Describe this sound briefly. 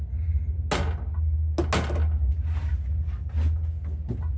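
Kitchen clatter.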